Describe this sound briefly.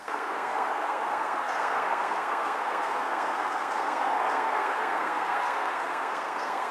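Woodland ambience recorded on a camcorder: a faint even hiss with faint, regularly repeating high ticks.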